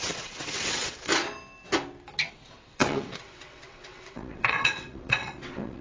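A plastic bread bag rustles, then comes a string of sharp knocks and clinks as a toaster oven and a plate are handled while making toast. A low steady hum starts near the end.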